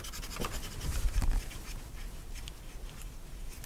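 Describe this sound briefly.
Watercolour brush scrubbing and swirling paint in the pans and wells of a palette tin, in many fine scratchy strokes.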